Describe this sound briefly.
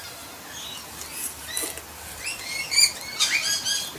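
Australian magpies calling loudly close by.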